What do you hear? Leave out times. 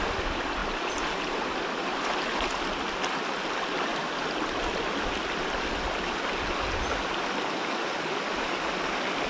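Shallow rocky stream flowing steadily.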